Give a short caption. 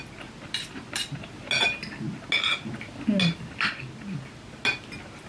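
Gold-coloured metal forks and spoons clinking and scraping on ceramic dinner plates while eating: about fifteen sharp, ringing clinks at irregular intervals.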